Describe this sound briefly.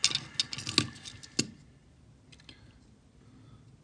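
Matchbox die-cast toy cars clicking and clattering as they are handled and moved on a tabletop.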